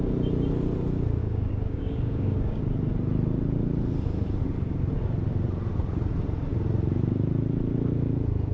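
Yamaha XMAX scooter's engine running steadily under way, mixed with a steady rumble of wind on the helmet-mounted microphone.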